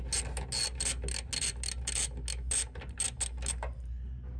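Hand ratchet clicking quickly, about four clicks a second, as it turns a thread tap held in a socket, re-tapping a stripped bolt hole in a car's bumper bracket. The clicking stops a little before four seconds in.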